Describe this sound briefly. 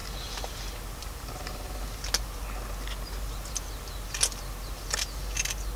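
Kittens moving about on a blanket and cardboard box: scattered light ticks and scratches from their claws and paws.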